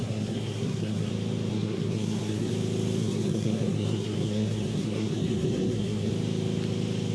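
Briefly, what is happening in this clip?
Outboard motor running steadily under way, over the rush of water and wake.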